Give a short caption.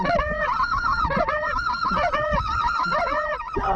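A dense chorus of snow geese calling, many high yelping honks overlapping without a break.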